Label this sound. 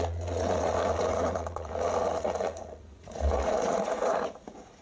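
toy car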